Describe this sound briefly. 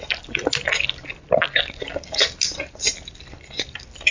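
A person chewing a big handful of rice and boiled egg curry eaten by hand, with wet mouth clicks and smacks.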